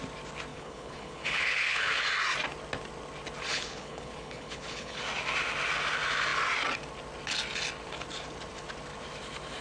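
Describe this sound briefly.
Long fingernails and tarot cards: slow scraping strokes of nails and card across a laminated card face.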